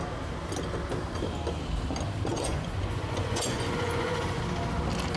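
Steel power tiller blades and bolts clinking as they are handled and fitted onto the blade shaft's flange, two sharp metallic clinks standing out about two and a half and three and a half seconds in, over a steady low mechanical rumble.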